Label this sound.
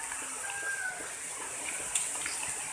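birds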